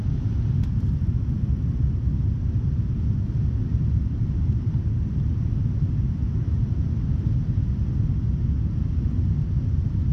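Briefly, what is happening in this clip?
Steady low rumble of a Boeing 787-9's engines and airflow, heard inside the cabin as the airliner climbs after takeoff.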